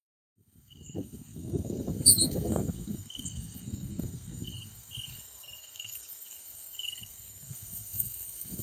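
Outdoor ambience that cuts in from silence about half a second in: a loud low rumbling noise swelling and fading, under short high chirps that repeat irregularly about once a second, with one higher descending call about two seconds in.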